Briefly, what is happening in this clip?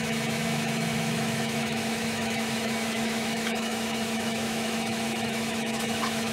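Steady machine hum with a constant low tone and a faint even hiss, unchanging throughout, with no distinct handling sounds.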